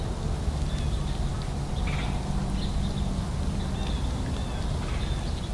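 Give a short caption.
Steady low rumble of wind on the microphone, with scattered faint, short high chirps of small birds.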